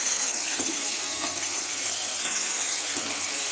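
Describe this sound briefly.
Vial filling and capping machine running.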